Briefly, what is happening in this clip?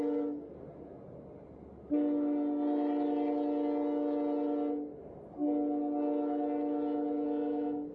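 Nathan Airchime K5HL five-chime train horn blown on compressed air, sounding a steady multi-note chord.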